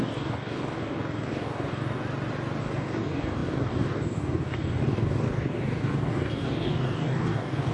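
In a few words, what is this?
traffic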